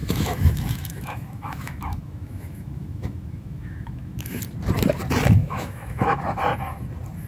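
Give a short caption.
Gull terrier panting close by, among scattered knocks and rustles.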